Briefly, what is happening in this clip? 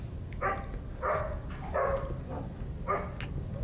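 A dog barking: about ten short barks at irregular intervals.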